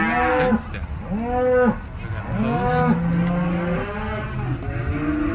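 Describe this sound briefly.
A herd of cattle mooing, many calls overlapping without a break, each rising and falling in pitch.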